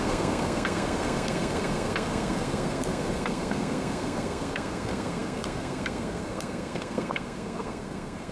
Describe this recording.
Wind in green houses and birds, Zoom H6